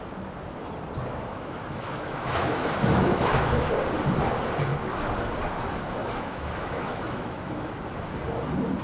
sound of waves under the pier. this harbour was destroyed by heavy winter storms years ago, shortly after it was built. it's supposedly the smallest harbour of the world.